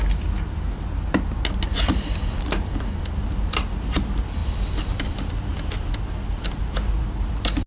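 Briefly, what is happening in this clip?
Scattered small plastic and metal clicks and rattles as a throttle cable is worked into a motorcycle's handlebar throttle housing, over a low steady hum.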